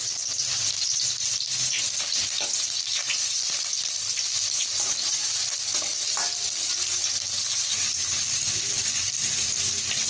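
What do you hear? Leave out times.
Sliced onions sizzling in hot oil in a stainless steel kadai, a steady high hiss that starts as they go into the pan. Occasional short clicks and scrapes of stirring over it.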